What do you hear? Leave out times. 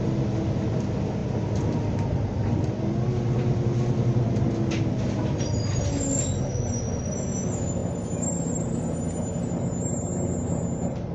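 Volvo B9TL double-decker bus under way, heard from the upper deck: its diesel engine and transmission running with whining tones that slide in pitch as it changes speed.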